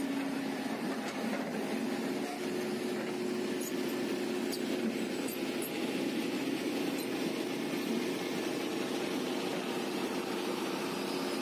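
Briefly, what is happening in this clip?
Diesel engine of a large tracked hydraulic excavator running steadily, its note stepping slightly in pitch a couple of times.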